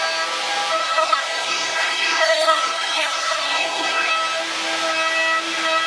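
Router mounted under a router table running steadily with a high whine as a curved wooden board is fed past the bit, cutting the wood.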